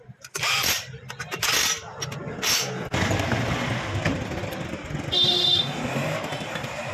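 Cordless impact wrench hammering in four short bursts as it runs nuts onto the clutch side of a Hero Splendor Plus engine. After that comes a steady low rumble, with a brief high tone about five and a half seconds in.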